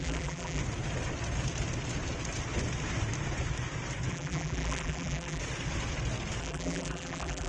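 Heavy rain in a storm: a loud, steady hiss of rain with a deep rumble underneath.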